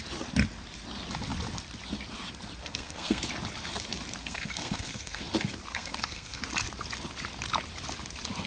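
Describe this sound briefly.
Mangalica woolly pigs grunting and snuffling as they nose and bite a pumpkin, with many small crunching and clicking sounds of chewing and rooting in the mulch.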